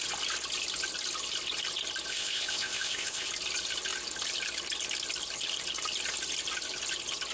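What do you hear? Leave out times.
Aquarium water trickling and bubbling steadily, a continuous patter of fine drips and splashes at the surface.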